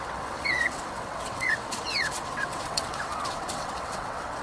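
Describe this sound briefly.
Shetland sheepdog puppies playing outdoors.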